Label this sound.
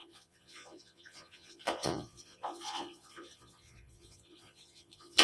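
simmering syrup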